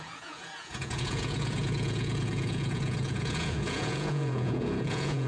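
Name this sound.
car exhaust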